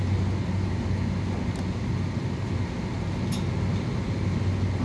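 Steady low machinery hum, with a few faint light clicks from a wrench working a flare nut on a filter-drier fitting.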